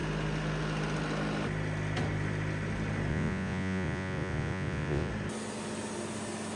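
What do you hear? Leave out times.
Wood-Mizer LT70 hydraulic bandsaw mill sawing a cherry log into boards: the band blade cuts through the wood over the steady running of the mill's motor. The sound changes abruptly in tone several times.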